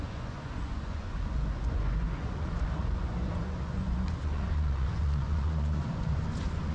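Distant road traffic: a low rumble that swells and fades, with a few faint clicks over it.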